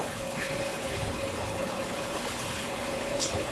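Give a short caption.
A steady low rumble of room background noise with a faint constant mid-pitched hum and a few soft clicks.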